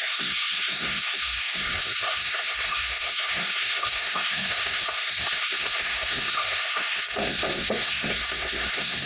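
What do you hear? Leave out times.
Chopped onion, garlic and tomato sizzling in a little hot oil in a frying pan as they are sautéed and stirred with a spatula.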